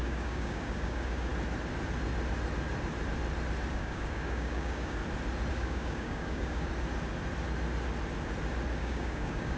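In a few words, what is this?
boat engine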